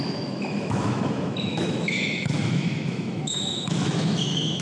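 Volleyball rally in a gym: athletic shoes squeaking on the court floor in several short, high squeaks of differing pitch, with a few sharp hits of the ball.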